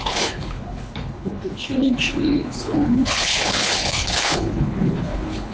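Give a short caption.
Crinkly foil snack packet rustling in three short bursts as a hand reaches in and pulls out Nik Naks maize puffs, with a low mumbling voice between the bursts.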